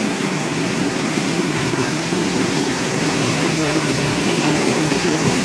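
Steady, even rushing noise of the open air on a ship's deck, with no distinct events and no change.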